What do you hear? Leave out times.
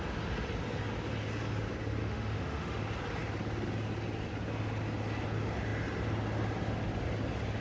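Sikorsky VH-3D Sea King helicopter lifting off and climbing away, its rotors and twin turbine engines making a loud, steady noise.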